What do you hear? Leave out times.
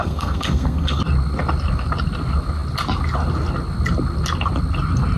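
Close-up mouth sounds of someone chewing spicy ramen noodles: scattered soft wet clicks and smacks over a steady low rumble of wind on the microphone.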